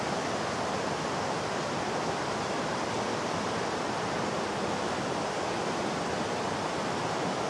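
Waterfall rushing steadily, an unbroken roar of falling water.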